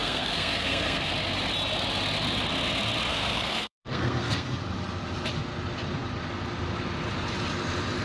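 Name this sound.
traffic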